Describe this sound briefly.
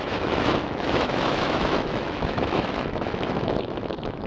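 Wind buffeting the camera's microphone.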